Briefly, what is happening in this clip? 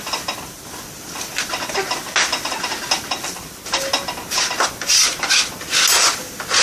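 A hand kneading soft, sticky bread dough (lisos dough, made with lard) on a wooden table.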